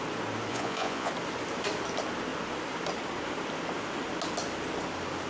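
Steady room noise, with a few sharp clicks and knocks scattered through it.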